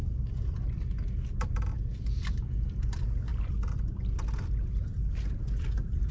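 Wind rumbling on the microphone, with scattered small knocks and rattles as a landing net holding a ray is hooked onto a hand-held scale and lifted.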